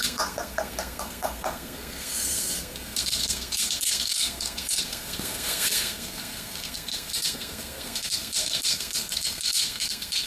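Light clicking and clinking of small hard objects handled on a desk, in irregular runs of quick ticks, with a brief rustle, over a low steady hum.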